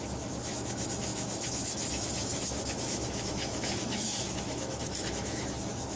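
Wax crayon rubbing quickly back and forth on paper to fill in a colored area: a faint, steady scratching of rapid strokes.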